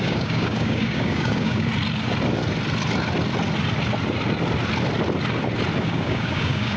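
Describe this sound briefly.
Steady loud rumble and rush of the Khyber Mail passenger train running at speed, heard from an open coach doorway: wheels on rail and wind.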